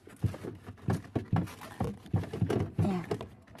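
Groceries being set into a refrigerator: a run of about a dozen irregular short knocks and thuds as items go onto the shelves and against the fridge.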